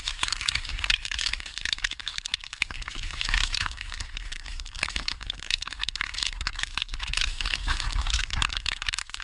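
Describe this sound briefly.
Heavy wind-driven rain pelting an action camera, a dense continuous crackle of drops striking it, with gusting wind rumbling on the microphone underneath.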